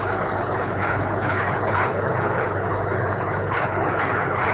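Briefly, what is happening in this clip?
Steady drone of machinery at a cement paver-block works, with a constant low hum, and frequent knocks and clatter of plastic moulds and concrete blocks being handled.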